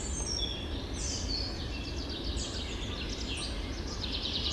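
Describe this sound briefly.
A recorded chorus of forest songbirds, many overlapping chirps and rapid trills, over a steady low background rumble. It starts suddenly out of silence and serves as a countdown timer's end alarm.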